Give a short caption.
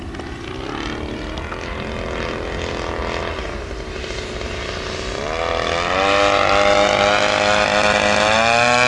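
Radio-controlled model airplane's engine and propeller on a pass overhead.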